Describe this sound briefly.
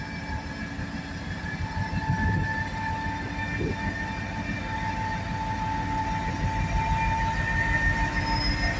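Colas Rail Class 56 diesel locomotive 56094 approaching and passing slowly at the head of a freight train, its Ruston-Paxman V16 diesel engine rumbling and growing louder as it nears. A steady high whine sits over the engine for much of the time.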